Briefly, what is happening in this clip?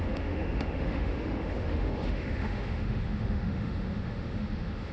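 Steady low rumble of road noise inside a minivan's cabin while it drives.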